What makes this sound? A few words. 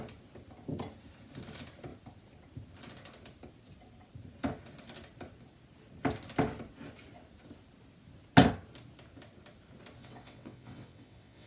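phonograph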